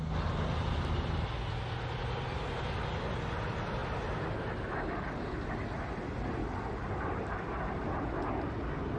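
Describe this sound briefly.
Diesel semi-trucks driving past at low speed one after another, their engines giving a low, steady note over tyre noise.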